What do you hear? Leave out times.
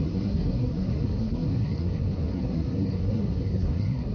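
Jet airliner cabin noise on final approach: the steady drone and whine of the engines and airflow.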